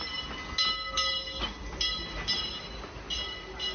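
Disneyland Railroad train rolling past, its wheels clicking over a rail joint in pairs about every second and a quarter, each click with a brief metallic ring, over a steady low rumble.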